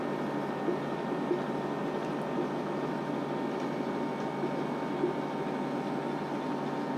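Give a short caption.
Steady room hum, with a few faint short taps and strokes of a marker writing on a whiteboard.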